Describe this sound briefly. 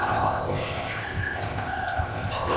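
Sounds of a youth basketball game on a hardwood gym floor: a ball dribbling, sneakers squeaking, and players and spectators calling out.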